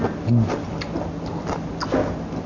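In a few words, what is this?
eating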